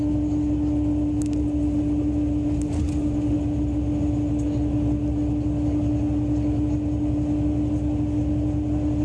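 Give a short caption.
Hino S'elega coach's diesel engine idling while parked: a steady low rumble with a constant humming tone over it, unchanging throughout.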